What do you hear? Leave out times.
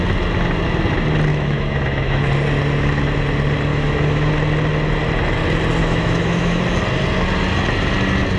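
Race car engine at full throttle, with other race cars running close behind; the engine note drops and climbs again several times as the driver lifts off and gets back on the throttle through the turns. A steady high whine runs over the engine.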